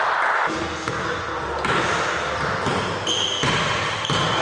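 Basketball bouncing on a hardwood gym floor: several separate thuds about a second apart, ringing in a large indoor court.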